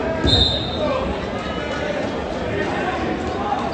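Crowd chatter in a large echoing gymnasium. About half a second in come a couple of low thuds and a short high-pitched note.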